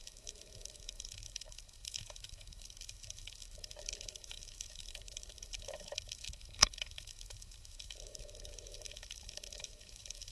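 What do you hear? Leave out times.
Underwater ambience picked up by a camera just below the sea surface.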